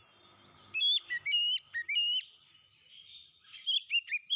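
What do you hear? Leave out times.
Oriental magpie-robin singing.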